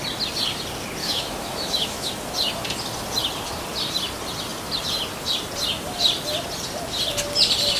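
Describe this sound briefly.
Several garden songbirds chirping in quick, repeated short notes.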